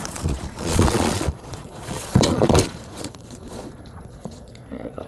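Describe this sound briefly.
Handling noise from a phone being moved around on a table: rubbing and scraping against the microphone.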